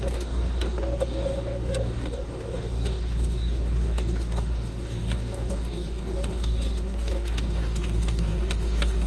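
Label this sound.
pouring water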